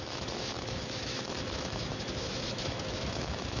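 Steady background noise with no distinct events: a wind-like rumble and hiss with a faint steady hum.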